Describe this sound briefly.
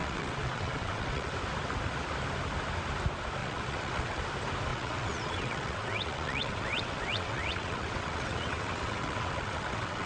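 Steady rush of a flowing creek with wind rumbling on the microphone.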